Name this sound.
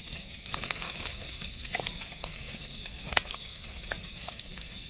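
knife scraping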